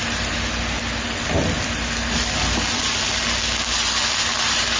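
Soy sauce and water sizzling in a hot frying pan of sautéed garlic as the liquid is poured in and stirred with a spoon; the sizzle grows louder about halfway through and again near the end.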